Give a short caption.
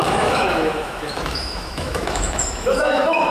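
Live basketball game sound in an echoing sports hall: a basketball bouncing on the wooden court, short high squeaks of sneakers on the floor, and players' voices calling out.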